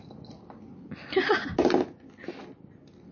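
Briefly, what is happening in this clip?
Himalayan cat purring steadily close to the microphone.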